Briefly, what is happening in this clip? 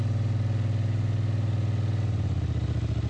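A quad bike's (ATV) engine running as the machine crawls along a muddy forest track.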